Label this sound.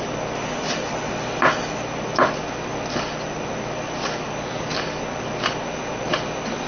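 kitchen knife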